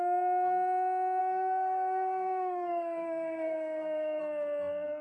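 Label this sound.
dog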